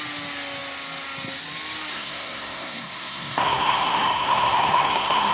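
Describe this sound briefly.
Woodworking power tools heard in a run of short clips.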